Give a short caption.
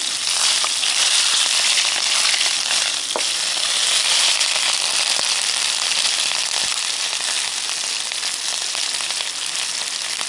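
Snake pieces frying in hot oil in a pan.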